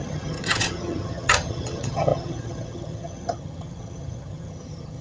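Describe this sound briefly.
Small sharp clicks and taps from a soldering iron and hands working over a TV circuit board while cracked solder joints are resoldered, about half a dozen of them.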